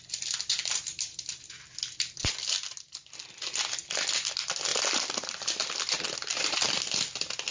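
Foil wrapper of a trading-card pack crinkling and tearing as it is pulled open by hand, a dense run of crackles that grows louder in the second half. One sharp click about two and a half seconds in.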